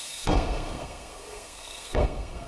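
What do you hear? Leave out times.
Aerial firework shells bursting: four loud booms.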